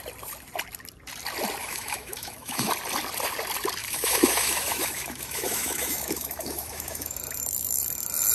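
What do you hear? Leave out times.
A hooked rainbow trout thrashing at the surface close to the bank as it is fought in, giving irregular splashes and water sloshing against the shore.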